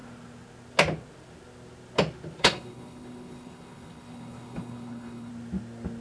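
Steady mains hum from a Bally Squawk & Talk pinball sound board's amplified speaker, broken by about six sharp clicks. The loudest clicks come about a second and a half and two and a half seconds in.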